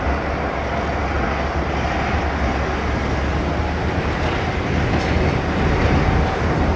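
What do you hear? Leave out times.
Two Transnet Class 35-800 EMD diesel locomotives running light, approaching with a steady low engine drone that slowly grows louder.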